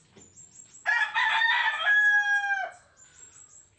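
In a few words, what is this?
rooster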